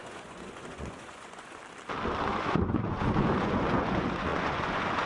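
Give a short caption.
Wind buffeting the microphone and lake water splashing against a canoe on choppy water.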